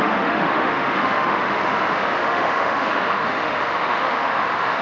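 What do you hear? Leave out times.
Jet noise of an Airbus A330-302's two General Electric CF6-80E1 turbofans as the airliner flies away on low final approach, a steady rushing sound slowly fading.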